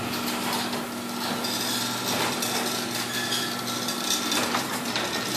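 Chamberlain Whisper Drive belt-drive garage door opener running as it opens the door: a steady motor hum with a mechanical rattle.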